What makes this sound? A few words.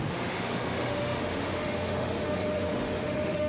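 motorboat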